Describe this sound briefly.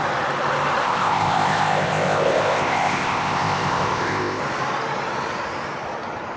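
A vehicle passing by: its broad rushing noise.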